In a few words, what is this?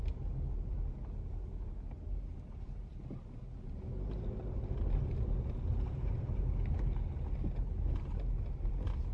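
car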